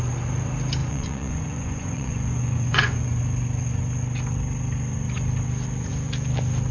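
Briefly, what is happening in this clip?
A steady low engine-like hum runs throughout.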